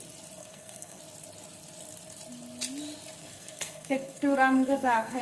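Tap water running into a plastic colander of cut fish in a steel sink, with two small clicks as the pieces are handled. A person's voice comes in about three and a half seconds in and is the loudest thing near the end.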